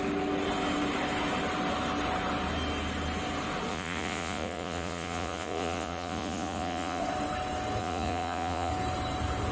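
A steady rumbling ambient drone with one faint high held tone. The low rumble swells near the end.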